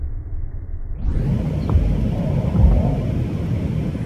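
Steady low outdoor rumble on the camera microphone, thin at first and becoming fuller and brighter about a second in.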